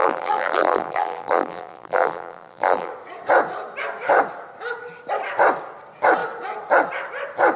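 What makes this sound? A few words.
dog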